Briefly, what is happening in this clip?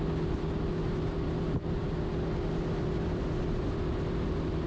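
Mercury outboard motor running steadily at cruising speed, a constant drone, with wind rushing over the microphone.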